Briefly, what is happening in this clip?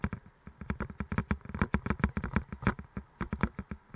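Raleigh Mustang Elite bicycle rattling and clattering fast and unevenly as it rides over rough tarmac, with a heavy low rumble underneath.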